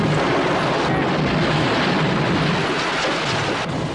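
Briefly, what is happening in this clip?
Storm at sea: steady howling wind and crashing waves against a sailing ship, a dense wash of noise with no speech.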